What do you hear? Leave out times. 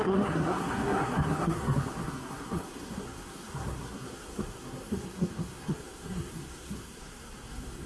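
Thunderstorm: steady heavy rain.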